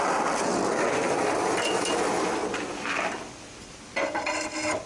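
Gas torch flame hissing steadily as it heats a twisted steel bar, dying away about three and a half seconds in. About four seconds in, the steel twisting wrench clinks sharply against the bar with a brief metallic ring, followed by a few lighter clicks.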